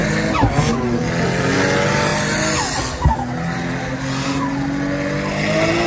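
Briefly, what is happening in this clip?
Drift car's engine heard from inside the cabin, revving up and down over and over as the throttle is worked through a slide, with tyres squealing and skidding.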